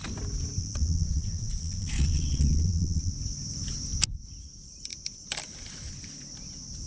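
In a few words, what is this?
insects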